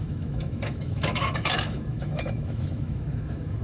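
Ceramic plates clinking against each other as one is handled and lifted off a stack: a few light knocks, the loudest about one and a half seconds in, over a steady low background hum.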